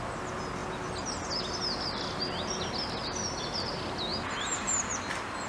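Several small songbirds chirping and singing, many quick rising and falling notes, over a steady outdoor background hiss. A few low thumps near the end.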